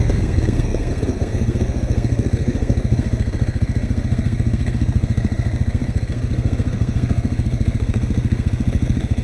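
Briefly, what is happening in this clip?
Suzuki LT-Z400 quad's single-cylinder four-stroke engine under throttle, its revs rising and falling.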